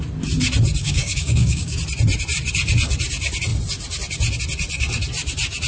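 Kitchen toothbrush scrubbing wet cinnamon bark, quick back-and-forth strokes several times a second, with a short break near the start. Faint.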